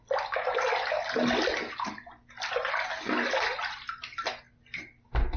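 Water splashing at a bathroom sink while rinsing after a shave: two longer splashing spells, then a few short splashes, and a low thump near the end.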